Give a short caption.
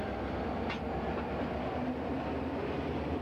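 Diesel-electric helper locomotives pulling away under power, their engines running with a steady low drone.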